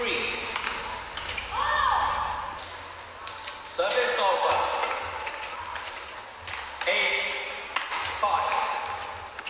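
Badminton rally: rackets striking a shuttlecock as a run of sharp clicks, with players shouting in bursts between strokes.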